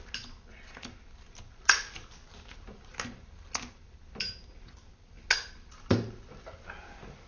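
Playing cards being dealt onto a felt poker table: a handful of short, sharp flicks and light knocks at irregular intervals, one of them a duller thump about two thirds of the way through.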